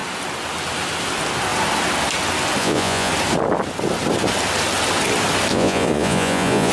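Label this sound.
hail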